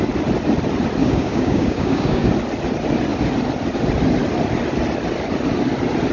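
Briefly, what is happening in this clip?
Steady rush of ocean surf breaking on the beach, with wind buffeting the microphone in a low rumble.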